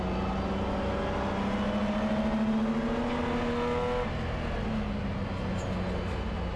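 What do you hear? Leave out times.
BMW E30 Spec E30 race car's engine heard from inside the cockpit at racing speed, its pitch climbing under acceleration and dropping back several times, over steady road and wind noise.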